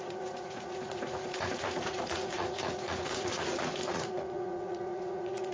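Small electric bilge pump running at low power from a bench supply, a steady hum, pumping icy water through garden hose. From about one and a half seconds in until about four and a half, a run of irregular clicks and knocks sits over the hum.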